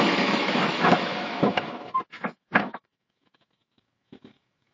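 Electric angle grinder with a sanding disc spinning down after being switched off, its running noise fading away over about two seconds. A few knocks of the wooden board being handled follow.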